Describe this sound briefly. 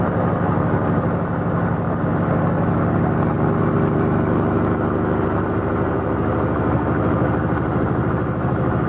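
Diesel engine of a 1980 Kenworth truck running steadily under way, heard from inside the cab.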